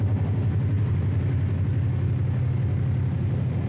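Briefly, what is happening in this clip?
Steady low rumble of the 22538 Kushinagar Superfast Express running at speed, heard from inside a passenger coach: wheels on rails and the coach's running noise.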